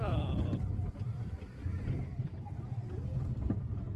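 Steady low rumble of a moving children's ride car running along its track. A short rising-and-falling vocal cry comes over it in the first second.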